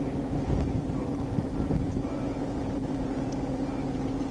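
Steady hum of an idling vehicle engine, with a constant low drone and a few faint low bumps between one and two seconds in.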